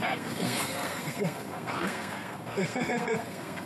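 A dog whining and yipping in short calls while playing, a few spread through and a quick run of them about three seconds in.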